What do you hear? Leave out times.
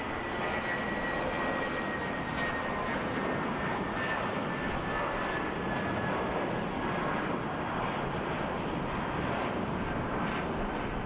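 Jet airliner engines at takeoff power.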